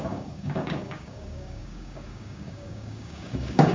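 Handling sounds of a hand crimping tool and wires on a workbench: the fading end of a thump at the very start, a few faint clicks about a second in, and a single sharp knock near the end as the crimper is picked up off the bench.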